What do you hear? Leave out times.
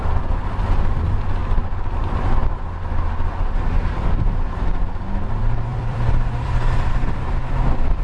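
Cabin sound of a VW Jetta 2.0 TSI's turbocharged four-cylinder engine running under way, with steady road rumble. The engine note shifts in pitch several times as the car speeds up and changes gear.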